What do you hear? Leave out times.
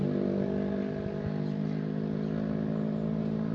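Iveco Eurocargo street sweeper truck running: a steady engine drone that shifts in pitch a few times.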